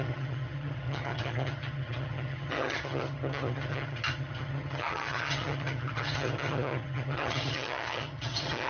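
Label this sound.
kitchen water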